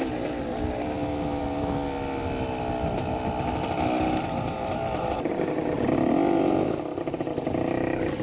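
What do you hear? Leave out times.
Enduro dirt bike engine ridden off-road, its pitch rising and falling again and again as the throttle is opened and closed, with some clatter from the bike over the rough ground.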